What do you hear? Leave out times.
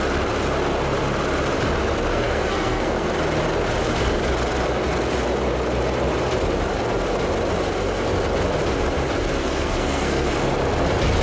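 The four Wright R-3350 18-cylinder radial piston engines of a Lockheed Super Constellation run steadily at taxi power as the airliner rolls along the tarmac, propellers turning.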